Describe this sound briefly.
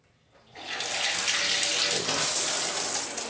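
Two short clicks.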